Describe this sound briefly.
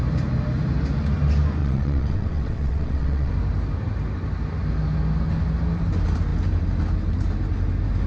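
Scania N230UD double-decker bus heard from inside the saloon as it drives.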